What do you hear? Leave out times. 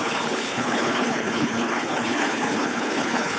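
Bissell Lift-Off Revolution Pet upright bagless vacuum cleaner running on carpet, its motor and brush roll making a steady, unbroken whir with a constant hum. The brush roll turns on newly fitted bearings.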